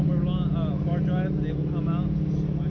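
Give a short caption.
A car engine idling steadily, a loud, even low drone, with faint voices talking in the background.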